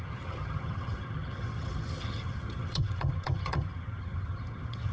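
A rusted lump of metal pulled from the river is knocked against metal in about five quick, sharp taps within a second, to knock the rust off and see what is underneath.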